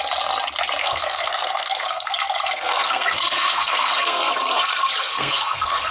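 Toilet flushing and water rushing behind a closed bathroom door, growing louder partway through, with a sharp click near the end as the door is opened.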